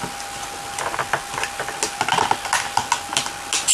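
Hard plastic clamshell packaging being cut and pried open with a knife: small irregular clicks and crackles of stiff plastic, coming closer together and louder near the end.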